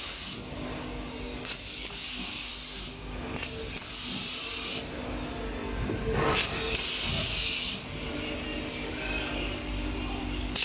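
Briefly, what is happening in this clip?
Automatic nylon cable tie machine at work.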